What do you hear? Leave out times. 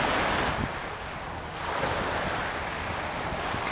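Canadair water bomber's twin turboprop engines passing low: a broad rushing engine noise.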